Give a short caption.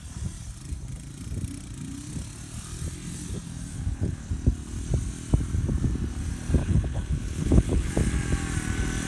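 1986 Honda Big Red 250ES three-wheeler's single-cylinder four-stroke engine being ridden and revved.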